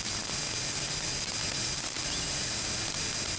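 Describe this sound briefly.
Scattered small metallic clicks and taps of bandsaw blade-guide parts being handled and fitted, over a steady hiss.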